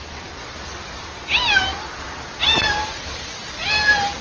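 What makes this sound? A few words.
cat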